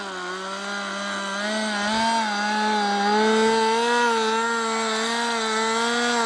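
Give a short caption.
Force .46 two-stroke glow engine of a Yak 54 model aerobatic plane in flight.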